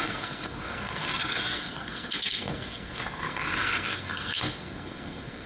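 A blade drawn through croissant dough along a plastic ruler, giving soft scraping strokes several times. Two sharp clicks come about two and a half and four and a half seconds in, the loudest sounds. It falls near silent after the second click.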